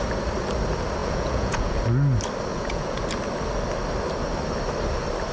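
A steady low rushing noise, with a man's short low hum that rises and falls about two seconds in, and a few light clicks.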